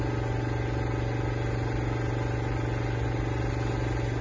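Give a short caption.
Pressure washer engine running at a steady speed, driving a rotary flat surface cleaner cleaning roof tiles, with the hiss of the water spray under it. The drone holds constant, with one brief dip late on.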